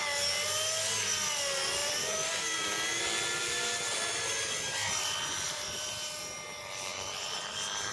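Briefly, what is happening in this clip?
Gaui NX4 nitro radio-control helicopter with a Gaui .37 two-stroke glow engine and muffler flying hard 3D aerobatics: the engine whine and rotor blade noise rise and fall in pitch with each manoeuvre.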